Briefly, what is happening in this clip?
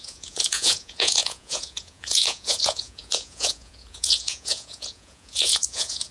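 Slime being squeezed and kneaded by hand.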